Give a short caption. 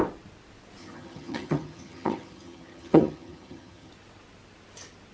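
Several short, sharp knocks and bumps.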